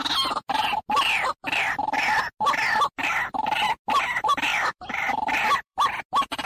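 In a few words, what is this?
waterhen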